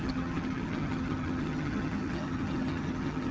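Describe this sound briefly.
Heavy diesel road-paving machinery (an asphalt paver working with a dump truck) running steadily, with a constant low hum and rumble.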